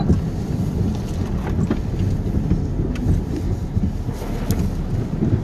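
Volkswagen Tiguan heard from inside the cabin while driving a rough forest road: a steady low rumble of engine and tyres, with a few scattered light knocks from the bumps.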